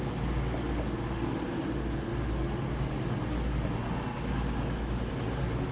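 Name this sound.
diesel train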